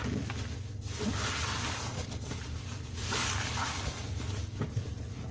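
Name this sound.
sponge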